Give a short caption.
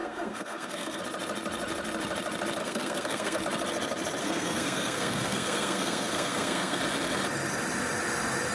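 Car engine cold-started at −30 degrees and run at high revs with no warm-up, its cold, thick oil not yet reaching the camshaft.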